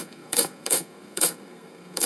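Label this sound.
drill press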